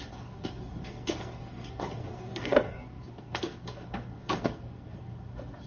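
Handling sounds from unboxing a fishing reel: a cardboard box and its plastic wrap being taken apart, giving a series of sharp taps, rustles and knocks, the loudest about two and a half seconds in. A steady low hum runs underneath.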